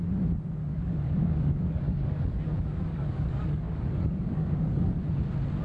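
Offshore racing powerboats' engines droning steadily, mixed with wind buffeting the microphone.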